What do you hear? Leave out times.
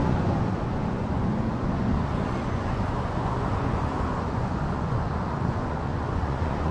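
Busy city road traffic: the steady rumble of passing cars and trucks.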